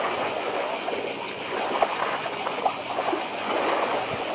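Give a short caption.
A continuous high chorus of cicadas.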